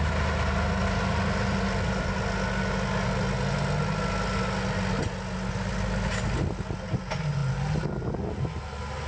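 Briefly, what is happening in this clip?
Fendt 720 Vario tractor's six-cylinder diesel engine working steadily under load, pulling a subsoiler, getting louder as it comes closer.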